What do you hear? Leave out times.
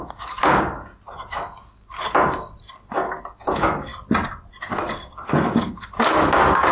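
A small flathead screwdriver prying at plastic wire harness connectors on a car's LED headlight: irregular clicks, scrapes and knocks of plastic on plastic and metal, with the headlight housing rattling as it is handled.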